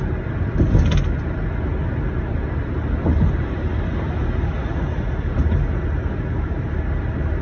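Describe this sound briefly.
Road and engine rumble heard from inside a moving car.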